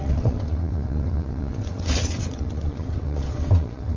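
Tissue paper and a paper gift bag rustling and crinkling as they are handled, with a louder crinkle about two seconds in and a few soft low knocks.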